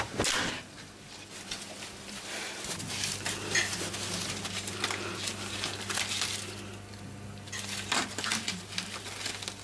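Fabric rustling and crinkling as someone struggles into a tight sequined dress, with a sharp swish about half a second in and another a little after eight seconds.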